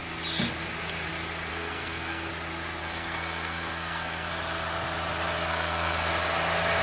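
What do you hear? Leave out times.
John Deere 1025R compact tractor's three-cylinder diesel engine running steadily while plowing snow with a front blade.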